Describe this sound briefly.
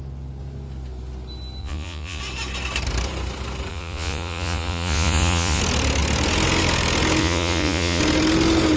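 Mahindra tractor's diesel engine pulling a fully loaded trolley of earth through soft mud.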